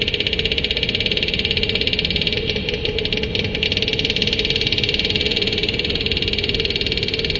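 Digitally made reconstruction of a Livyatan melvillei vocalization, built from modern mammal sounds: a steady, very rapid rattling train of clicks with a steady low tone underneath.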